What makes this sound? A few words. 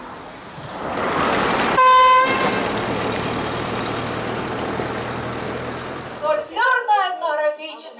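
car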